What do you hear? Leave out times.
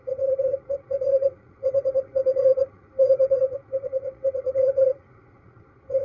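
Morse code from the maritime coast station KPH, heard through an SDR receiver in upper sideband: one steady tone keyed on and off in dots and dashes over a faint hiss of band noise.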